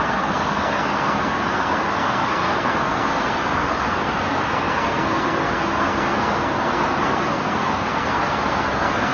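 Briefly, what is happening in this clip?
Steady road traffic noise from a busy multi-lane highway.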